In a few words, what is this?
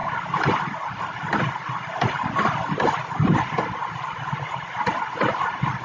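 keyboard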